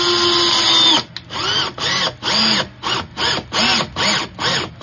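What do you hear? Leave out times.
Cordless drill driving screws into a door closer's mounting holes. There is one longer steady run of the motor that winds down.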